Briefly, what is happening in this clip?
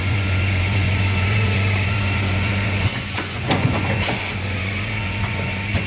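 Automatic wire soldering machine running: a steady hum and rattle from its vibratory bowl feeder shaking plastic connector housings.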